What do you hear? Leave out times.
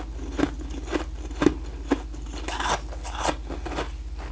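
A person biting and chewing crunchy chunks of refrozen blended humidifier frost from a freezer: a dense run of sharp icy crunches.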